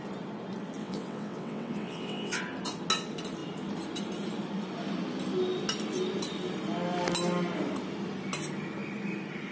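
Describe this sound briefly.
Stainless steel vessels and a spoon clinking and tapping now and then against a steel bowl, over a low steady hum, as cooked pearl millet is mashed in water and curd is spooned in for kambu koozh.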